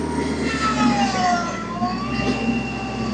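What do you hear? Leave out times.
Tractor engine running steadily at a constant speed.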